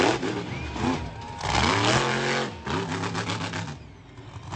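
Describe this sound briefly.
Monster truck engine revved hard in repeated bursts.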